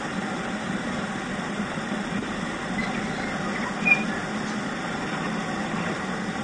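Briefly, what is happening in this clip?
Radio New Zealand International's interval signal received on shortwave.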